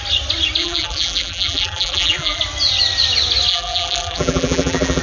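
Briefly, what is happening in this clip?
Birds chirping over quiet rural ambience.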